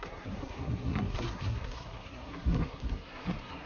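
Mountain bike riding a bumpy dirt track: wind buffeting the microphone in uneven low gusts, with scattered clicks and rattles from the bike over the rough ground.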